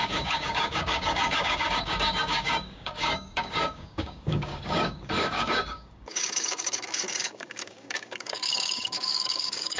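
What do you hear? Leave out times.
Hand file rasping back and forth across the steel bars of a welded grate, in quick strokes.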